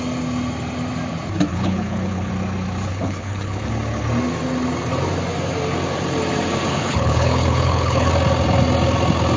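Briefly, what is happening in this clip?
JCB 3DX backhoe loader's diesel engine running, revving up and settling back several times as the loader works its bucket.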